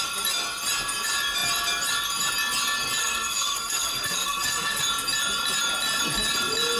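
Chimes ringing: many overlapping high, bell-like tones struck over and over. Rising pitched tones come in near the end.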